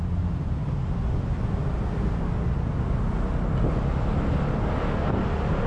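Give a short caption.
Motor scooter engine pulling away and accelerating, with a slowly rising whine as speed builds.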